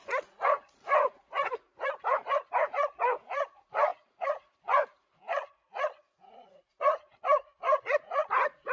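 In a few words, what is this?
dog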